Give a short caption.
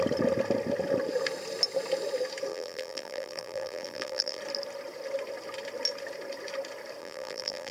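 Scuba breathing heard underwater.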